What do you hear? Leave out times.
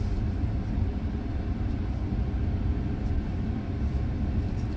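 Car cabin noise while driving on a sand beach track: a steady low rumble from the engine and tyres.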